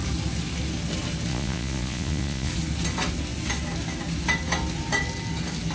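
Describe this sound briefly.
Kobe beef steak pieces sizzling steadily on a steel teppanyaki griddle. A few sharp metallic clinks.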